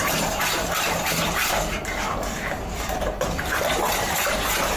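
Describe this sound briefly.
A utensil stirring a milk, flour, sugar, egg-yolk and starch custard mixture in a pot by hand.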